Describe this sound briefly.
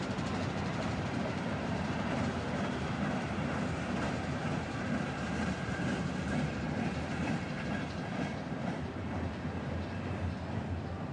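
Freight train of tank cars rolling past: a steady rumble and clatter of wheels on rail.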